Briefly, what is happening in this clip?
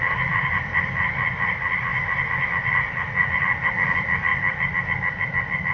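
A corncrake calling: a dry, rasping double note repeated over and over without a break.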